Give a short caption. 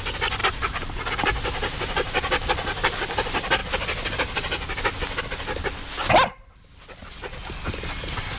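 Dogs panting close by, a quick rhythmic huffing that comes and goes in runs over a steady low rumble.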